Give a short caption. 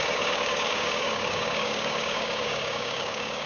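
John Deere 2650 tractor's four-cylinder diesel engine running steadily while the front loader sets a bundle of logs onto the feeder deck.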